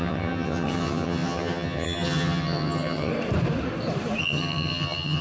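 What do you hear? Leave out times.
Volleyball being played in a large, echoing sports hall: scattered sharp thuds of the ball being struck and landing.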